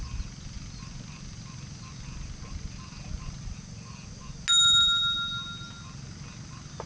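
A small bite-alarm bell on a fishing rod rings once, sharply, about four seconds in, and fades over a second or so: a fish taking the bait. Under it there is a steady high hum and a low rumble.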